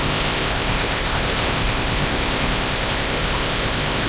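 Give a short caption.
Steady, even hiss of static noise, brightest in the treble, with no change and no other sound.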